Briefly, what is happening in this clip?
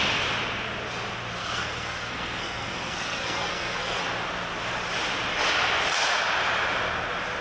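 Ice hockey skates carving and scraping the ice in three hissing bursts, each with a sharp knock. Under them runs a steady low hum.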